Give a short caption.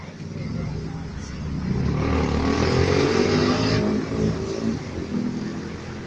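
A motor vehicle engine passing close by.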